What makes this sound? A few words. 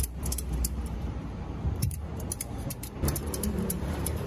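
ratchet strap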